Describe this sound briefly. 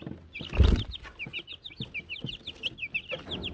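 A brood of Wyandotte chicks peeping constantly, with many short, high chirps over soft scratching and pecking taps in wood shavings.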